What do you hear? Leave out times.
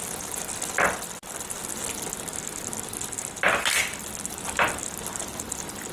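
Tomato sauce simmering in a stainless steel frying pan, a steady bubbling hiss. Several sharp taps and clicks break it as eggs are cracked and dropped into the sauce.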